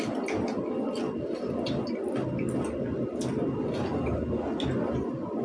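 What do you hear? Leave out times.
Close-up eating sounds: wet chewing and smacking.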